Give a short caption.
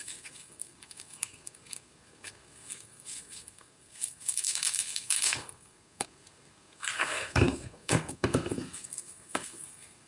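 Hawk feathers being handled and fitted by hand: irregular short, crisp rustling and tearing sounds, in several separate bursts with quiet gaps between.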